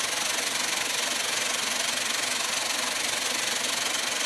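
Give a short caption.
Vibratory bowl tumbler shaking wet brass rifle cases and cleaning media across its steel mesh separating screen: a loud, steady metallic rattle and hiss with no breaks.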